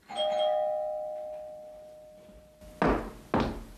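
A doorbell chime rings once and fades out over about two and a half seconds. Near the end come two sharp clunks about half a second apart, the loudest sounds here.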